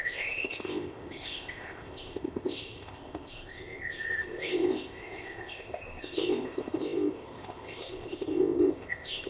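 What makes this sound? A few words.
pigeon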